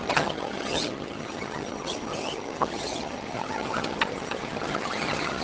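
Radio-controlled Axial Wraith rock crawler climbing over creek-bed boulders: its electric motor and gears give a faint high whine that comes and goes, with a few sharp clicks and knocks of tyres and chassis on stone, over a steady hiss.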